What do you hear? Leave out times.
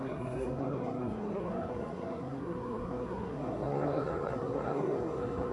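Wake boat's 6.2-litre Raptor 440 V8 inboard pulling away with full ballast.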